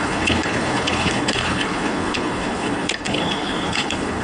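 Steady low hum of a running solar-system transformer, weakening about one and a half seconds in, with scattered light clicks and ticks and one sharper click about two and a half seconds in.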